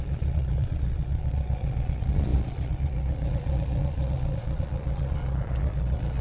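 Motorcycle engine idling with a steady low rumble, loud and close to the microphone.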